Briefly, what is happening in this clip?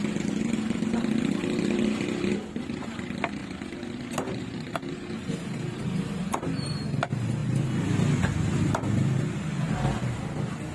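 A large knife chopping through red snapper on a wooden log block: several sharp chops at uneven intervals. Under them runs the steady hum of passing motorcycle and vehicle engines.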